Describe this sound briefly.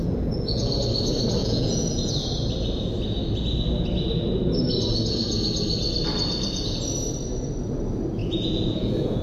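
Caged songbird singing high, quick phrases of trills and whistles, one after another with short pauses, over a low steady room noise.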